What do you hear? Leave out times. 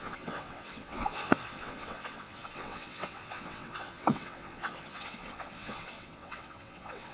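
Kayak paddling at sea: a double-bladed paddle dipping and pulling through the water beside an inflatable drop-stitch kayak, with steady swishing and splashing of water and a few sharp knocks now and then.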